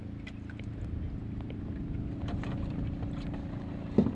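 Small engine of a wooden outrigger fishing boat running steadily with a low drone, and a single sharp knock near the end.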